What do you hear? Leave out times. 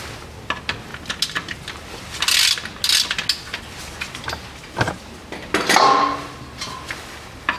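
Metal hand tools clanking and clicking on a tight transfer-case drain plug as it is worked loose with a wrench and socket, irregular sharp knocks, some ringing briefly like struck metal.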